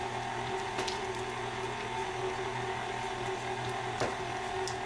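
KitchenAid stand mixer running steadily, its flat beater creaming butter and sugar in a stainless steel bowl: an even motor hum with a faint click about a second in and a sharper click about four seconds in.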